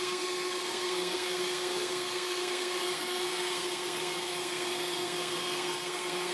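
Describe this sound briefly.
Vitamix 5200 blender motor grinding coarse popcorn cornmeal finer in the dry container.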